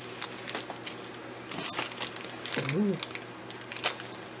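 Small plastic zip-lock bag of metal bead connectors crinkling and rustling as it is handled, with scattered light clicks. A brief murmured voice sound about three seconds in.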